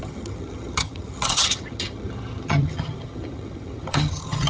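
Scattered clicks and knocks of printer-kit parts and tools being handled during assembly: a few light ones, a quick pair about one and a half seconds in, and a louder sharp knock a little after four seconds.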